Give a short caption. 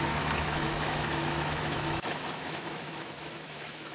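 Yanmar mini excavator's diesel engine running steadily at full throttle as the machine travels at top speed on its tracks.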